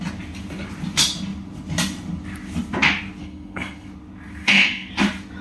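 A few scattered light knocks and handling noises, the loudest about four and a half seconds in, over a faint steady low hum.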